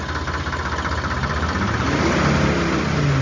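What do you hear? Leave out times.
Diesel engine revved up and down over and over.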